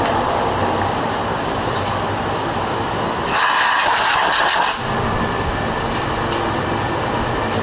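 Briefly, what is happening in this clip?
Large engine lathe with its spindle and chuck running down after a boring pass in an electric motor end bell.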